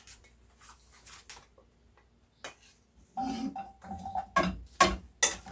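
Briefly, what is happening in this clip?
Stainless steel mixing bowl clattering and knocking as seasoned garlic stalks are tipped out of it into a wok.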